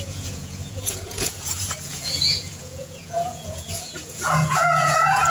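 A rooster crowing once, a single long call starting about four and a half seconds in. Before it there is only faint outdoor background.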